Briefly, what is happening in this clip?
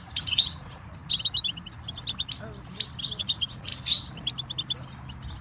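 European goldfinch singing: a continuous run of fast, twittering phrases with short pauses between them. The steady rush of a stream runs faintly underneath.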